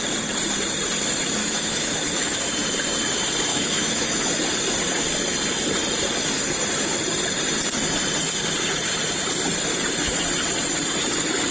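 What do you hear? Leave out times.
Night insects chirring steadily in forest undergrowth, a constant high buzz with a few faint clicks.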